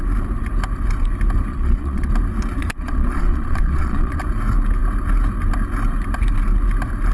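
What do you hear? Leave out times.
Steady low rumble of wind and road vibration on the microphone of a camera riding on a moving bicycle.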